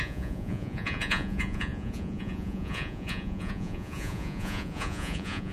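Scattered small metallic clicks and clinks as a nut and bolt are fitted by hand at a joint of a painted square-tube steel frame, over a steady low hum.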